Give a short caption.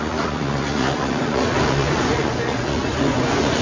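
Street traffic.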